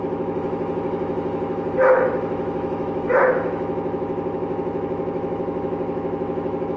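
A dog barking twice, a little over one and a half seconds in and again about a second later, over an engine idling steadily with a fast, even pulse.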